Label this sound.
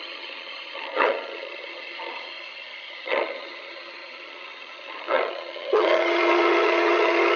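model train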